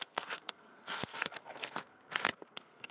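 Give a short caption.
Crinkling and clattering from kitchen items being handled close to the microphone. It comes in several short spells with brief pauses between them.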